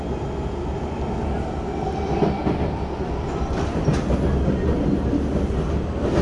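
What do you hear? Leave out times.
SMRT C151 metro train running, heard from inside the passenger car by the doors: a steady rolling rumble and hum.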